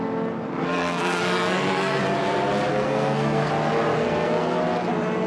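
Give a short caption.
Several racing car engines accelerating, their notes rising in pitch and overlapping.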